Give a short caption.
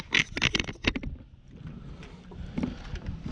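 Handling noise in a fishing boat while a landing net is readied.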